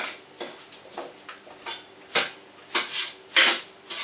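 Kitchenware being shifted about on a worktop: a string of sharp clicks and clatters, roughly two a second, the loudest about three and a half seconds in.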